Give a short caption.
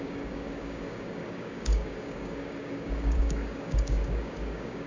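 Typing on a computer keyboard: irregular keystroke clicks and thuds, over a steady low hum.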